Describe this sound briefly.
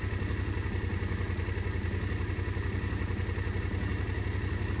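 BMW F750GS motorcycle's parallel-twin engine idling steadily.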